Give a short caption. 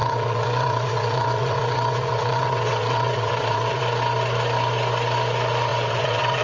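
Lever-knee milling machine running steadily.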